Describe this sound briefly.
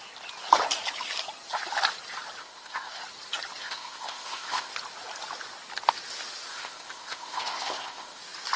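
Feet wading through a shallow muddy ditch with small sloshes and splashes.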